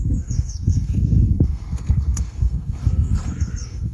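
A small songbird singing two short runs of high, quickly falling notes, about a second apart at the start and again near the end, over a gusty low rumble. A single sharp click sounds about midway.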